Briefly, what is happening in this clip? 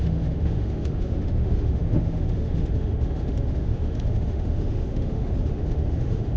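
Steady road and engine noise inside a car's cabin while driving: a constant low rumble of tyres and engine with no sudden events.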